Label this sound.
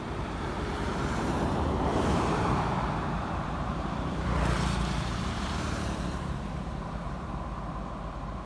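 traffic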